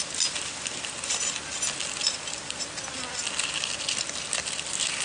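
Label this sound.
knife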